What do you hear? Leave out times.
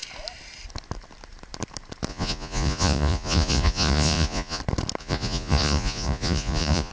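Sea water splashing and washing over a waterproof camera at the waterline, a dense crackle of spray and drips on the housing.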